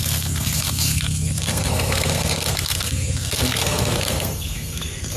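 Small plastic salt packet crinkling and crackling as it is torn open and handled, over a steady low background rumble.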